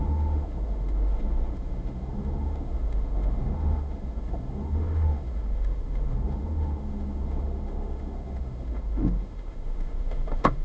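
Car engine running at low speed while parking, with a faint whine that rises and falls in pitch several times. The engine is switched off about nine seconds in, followed by a few sharp clicks near the end.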